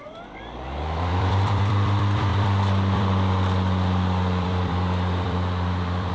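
EGO 56V Select Cut (LM2135SP) cordless lawn mower starting: its blades spin up with a rising whine over about a second, then run at a steady pitch as it is pushed over the lawn. Set at its highest cutting height, it runs without cutting the grass. The sound stops abruptly near the end.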